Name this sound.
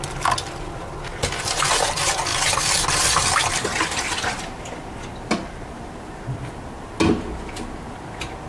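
water tap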